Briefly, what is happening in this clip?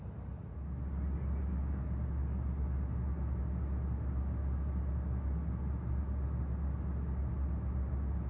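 Steady cabin noise of an Embraer E190 jet airliner in cruise: engine and airflow drone with a strong low hum.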